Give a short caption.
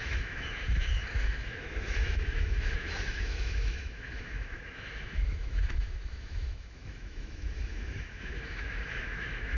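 Wind buffeting a skier's body-worn camera microphone as a deep rumble.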